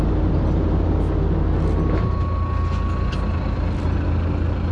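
Fishing boat's engine running with a steady low hum, under a rushing noise of wind and water. The hum shifts slightly about halfway through.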